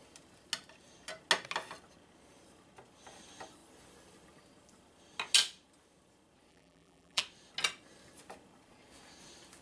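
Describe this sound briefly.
A wooden spatula and a metal fork scraping and knocking against a stainless steel pot and a ceramic plate while a braised pot roast is lifted out of its broth.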